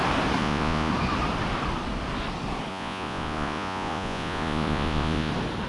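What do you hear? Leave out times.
Sea surf washing onto a sandy beach, with wind buffeting the microphone in a heavy low rumble. The wash swells and eases slowly.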